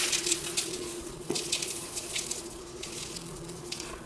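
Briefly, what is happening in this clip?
Rolled oats poured from a plastic bag into a plastic mixing bowl on a kitchen scale.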